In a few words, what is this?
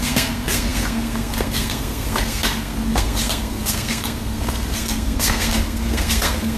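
handling noise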